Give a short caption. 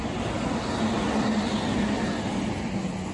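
Meitetsu electric trains running past.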